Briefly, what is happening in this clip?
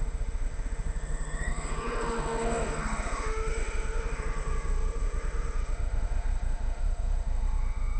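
RC flying boat's propeller motor heard from on board in flight, a steady pitched whine.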